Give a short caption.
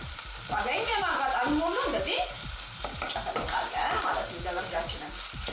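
Wooden spoon stirring chunks of eggplant in a thick sauce in a nonstick frying pan, knocking and scraping against the pan with many sharp clicks, while the food sizzles.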